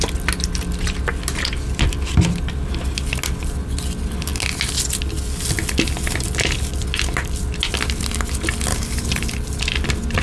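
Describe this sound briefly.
Hands crushing and crumbling blocks of red-dyed gym chalk that are still wet with dye: irregular crunches and sharp cracks as the blocks break apart, with crumbs grinding on a plastic cutting board.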